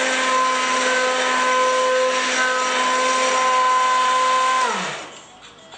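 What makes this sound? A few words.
immersion blender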